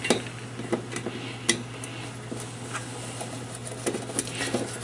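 A few faint, scattered ticks and clicks of a Phillips screwdriver working small screws out of a metal heat sink, over a low steady hum.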